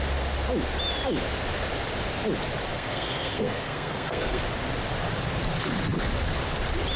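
Water splashing about five and a half seconds in as an alligator churns the shallow canal water at the bank; this is the loudest sound. Around it, short low calls that drop in pitch come roughly once a second, and a bird's short high whistle comes back every couple of seconds.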